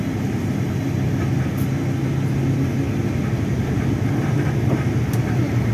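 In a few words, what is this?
vehicle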